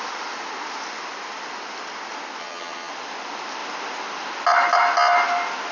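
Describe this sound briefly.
Street traffic with a vehicle horn.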